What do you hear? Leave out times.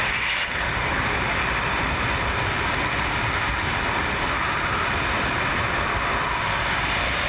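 Loud, steady rush of freefall wind blasting over a helmet-mounted camera's microphone.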